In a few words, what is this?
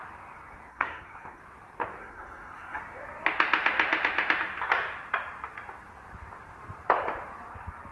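tapping block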